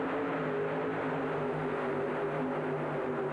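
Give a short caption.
Four-engine modified pulling tractor (Papa Bear 3) running flat out under load as it drags a weighted sled down the track: a loud, steady engine note that holds one pitch throughout.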